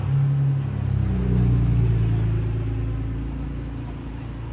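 A motor vehicle's engine driving past on the street, swelling to loudest about two seconds in and then fading away.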